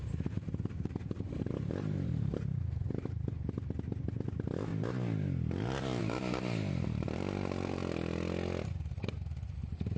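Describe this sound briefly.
Off-road dirt bike engines revving up and down again and again as the bikes climb steep rock.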